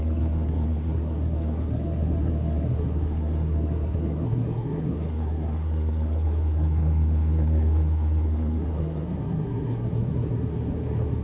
Farne Islands ... - Grey Seal Cruise ...
Grey seal cruise ... approaching Staple Island ... commentary about guillemots and grey seals ... background noise ... lavalier mics clipped to baseball cap ...
UK